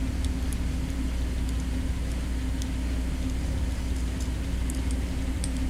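Small steel bolts and T-nuts clicking faintly now and then as they are handled and fitted into a plastic plate by hand, over a steady low background hum.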